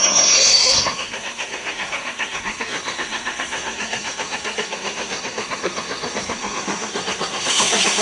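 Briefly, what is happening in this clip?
Steam-hauled heritage train carriages running along the track.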